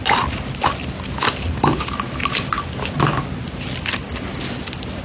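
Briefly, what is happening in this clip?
A thin plastic bottle being squeezed and crinkled as glossy blue glitter slime is worked out of it, with sticky clicks and squelches as the slime is pulled and stretched between fingers. The clicks and crackles come irregularly, in clusters.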